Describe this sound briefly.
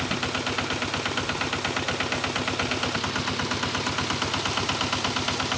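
Kubota engine driving an irrigation water pump, running steadily with a rapid, even chugging.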